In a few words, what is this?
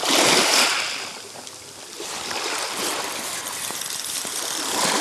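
waves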